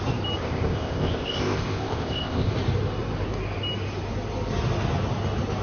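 Ticket machine touchscreen giving short, high single-pitch beeps as keys are pressed, four beeps about a second apart, over a steady background hum and noise.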